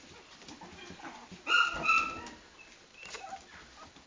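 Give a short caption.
Six-week-old Shichon puppies yipping in play.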